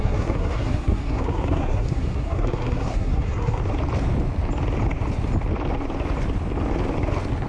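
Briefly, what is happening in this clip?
Mountain bike rolling fast over paving and down concrete stairs: a continuous clattering of tyres knocking on each edge and the chain and frame rattling, over a steady low rumble.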